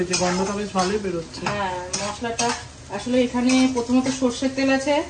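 Steel spatula scraping and stirring a thick onion-and-spice masala in a frying pan, the paste sizzling as it cooks down. A wordless voice holds sung notes over it, strongest in the second half.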